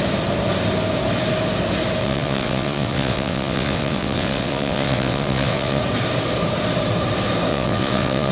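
HSC-1300 film slitter-rewinder with a servo perforating slit-in unit running at 400 metres per minute: a steady, even machine whir with a constant mid-pitched whine over a low hum.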